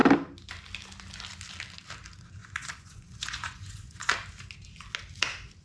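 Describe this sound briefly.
Packaging wrap crinkling and tearing as new engine balance shaft bearings are cut and unwrapped from it.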